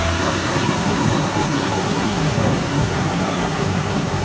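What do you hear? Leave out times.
John Deere 670CH motor grader's diesel engine running as the machine grades dirt, getting louder as it comes close, its pitch shifting up and down several times.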